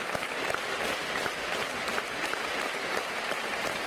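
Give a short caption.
Audience applauding steadily through a curtain call, a dense even clatter of many hands that neither builds nor fades.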